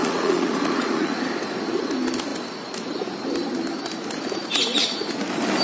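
A flock of rock pigeons cooing, with many low coos overlapping into a steady murmur. A brief higher chirp comes near the end.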